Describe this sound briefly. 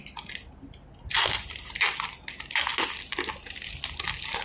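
Small clear plastic bag crinkling as fingers handle it.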